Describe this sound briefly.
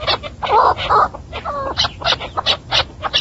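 Chukar partridges calling.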